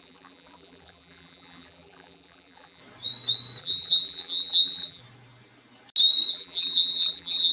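Small songbird calls: short chirping notes repeated quickly in three runs, a brief one about one and a half seconds in, a longer one in the middle and the loudest near the end.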